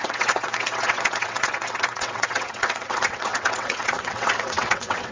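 Crowd applauding with many hands clapping; the clapping thins out near the end.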